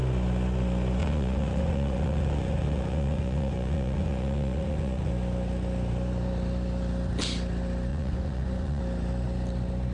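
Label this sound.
motorcycle engine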